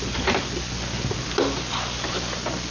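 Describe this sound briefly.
Baby Lock BL9 mechanical sewing machine worked slowly by hand over a thick denim side seam: irregular clicks and taps from the needle, presser foot and hand-wheel mechanism, with three sharper clacks spread through. There is no steady motor run, only single hand-turned stitches.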